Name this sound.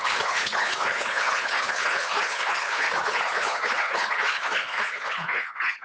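applause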